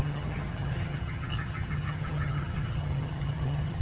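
Ducks quacking faintly a few times over a steady low outdoor hum.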